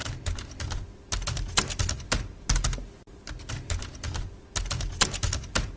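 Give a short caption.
Fast typing on a computer keyboard, key clicks in irregular runs with short pauses.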